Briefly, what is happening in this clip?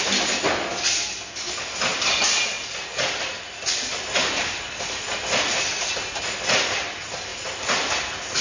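Sheet-metal workshop noise.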